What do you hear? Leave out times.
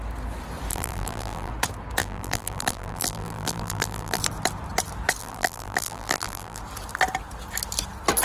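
Thin wooden kindling being split with a knife.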